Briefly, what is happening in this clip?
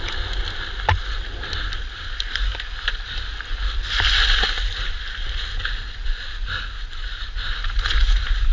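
Mountain bike riding fast downhill over a rough rocky, gravelly trail: a steady rattle and rumble of tyres on stones and a clattering frame and chain, with wind buffeting.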